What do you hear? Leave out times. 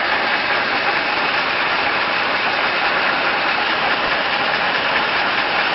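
Cigarette-filter-making machine running steadily, an even mechanical noise with no pauses.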